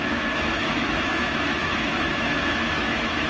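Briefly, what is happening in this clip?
Laser engraver running while it etches a metal slide: a steady rushing of air from the machine's fans, with a faint high whine that comes and goes.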